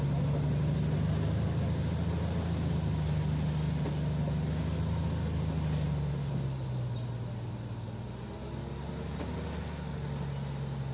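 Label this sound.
truck engine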